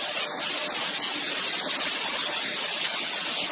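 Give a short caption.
Two high-speed spindles of an AKM1325-2 double-head CNC router cutting into a wood board, a steady high hiss with a faint hum that comes and goes.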